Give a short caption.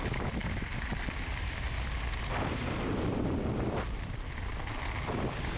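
Wind rushing over the microphone of a camera riding on a mountain bike at speed, over a steady low rumble with many small knocks and rattles from the bike running over the trail.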